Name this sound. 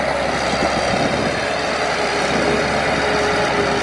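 heavy machinery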